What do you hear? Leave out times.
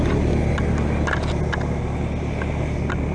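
Steady low hum of a heat pump outdoor unit running, its compressor and fan, loud enough to cover the unit beside it that is in defrost.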